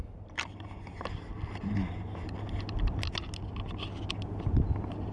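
Cardboard model-kit box being handled: scattered light taps, clicks and scrapes as hands move and set down the box.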